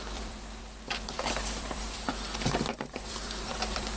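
Hands handling and working open a small cardboard box: scattered taps, scrapes and clicks of fingers and cardboard, with a cluster of louder knocks about three seconds in.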